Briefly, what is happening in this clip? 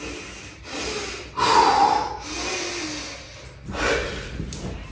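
A lifter breathing hard through a set of heavy barbell back squats: sharp inhales and forceful exhales, one after another.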